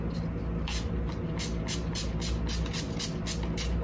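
NYX Matte Finish setting spray's pump bottle misting the face in a quick run of short spritzes, about four a second, starting about half a second in.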